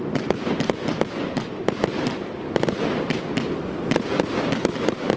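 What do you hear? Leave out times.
Aerial fireworks display.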